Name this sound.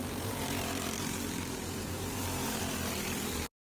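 kart engine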